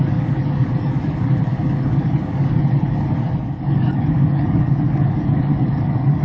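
Traeger wood pellet grill's fan running: a steady low hum and rumble with a faint whine on top.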